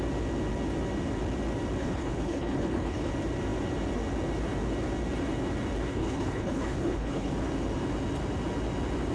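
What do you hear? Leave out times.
Steady, loud cabin noise of an Airbus A320neo under power: jet engine and airflow noise, with a faint high whine held at an even pitch.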